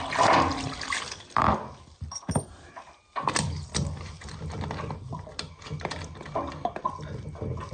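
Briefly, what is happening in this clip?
Hand tools and metal fittings being worked at a radiator valve: irregular clicks, clinks and knocks.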